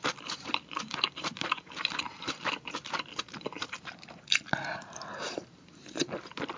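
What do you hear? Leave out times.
Close-miked chewing of a mouthful of pork kimchi stew and rice, made of many small wet clicks and crunches.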